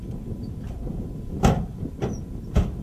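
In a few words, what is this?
bang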